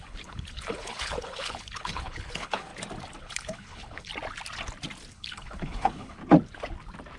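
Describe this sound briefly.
A knife scraping and cutting a bait fish on a wooden board, with scattered sharp knocks as the blade strikes the board. Underneath is a steady low noise of wind and water around a small boat.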